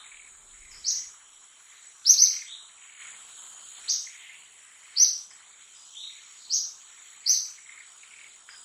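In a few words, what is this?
animal call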